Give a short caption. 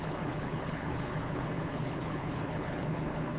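Tractor engine running at a steady speed while it drives a PTO slurry pump set in a manure pit, with a few brief clicks over the drone.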